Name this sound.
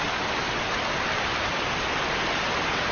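white noise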